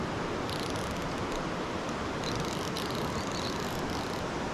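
Steady rush of a fast mountain trout stream. A fly reel's drag sounds in two high-pitched stretches over it, about a second in and again from two and a half to four and a half seconds, as a hooked trout pulls line.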